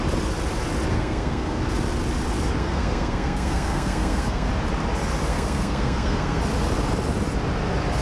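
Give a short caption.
Aerial ladder fire truck's engine running steadily, a constant low rumble heard from up on the ladder.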